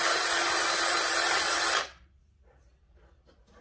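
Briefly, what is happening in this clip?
Cordless DeWalt drill spinning a battery-terminal cleaning brush inside the bushing bores of an ATV A-arm, scouring out the old bushing remains. It runs in bursts.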